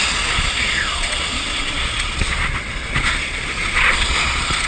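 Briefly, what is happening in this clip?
Snowboard sliding and carving on packed snow: a steady hiss.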